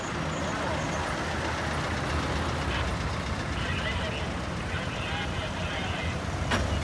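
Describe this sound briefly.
A slow convoy of old military jeeps and a Land Rover driving past at low speed, their engine noise swelling and fading as each vehicle goes by. Voices of onlookers along the road are heard under it.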